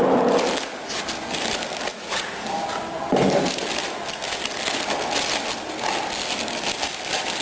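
Packaging being handled while a drive is unpacked. There are two thumps, one near the start and one about three seconds in, then a plastic bag crinkling and rustling in quick crackles.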